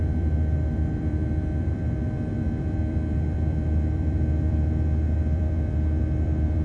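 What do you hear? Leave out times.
Boeing 737-800's CFM56-7B turbofan engine heard from inside the cabin beside it during the climb after takeoff: a steady deep drone with several constant whining tones above it, unchanging throughout.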